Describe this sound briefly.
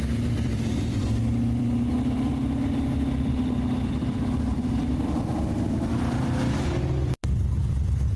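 Engines of classic cars pulling away one after another, loud throughout.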